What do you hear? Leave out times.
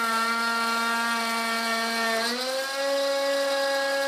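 Electric trim router on a homemade CNC gantry, cutting a wooden board with a steady high whine.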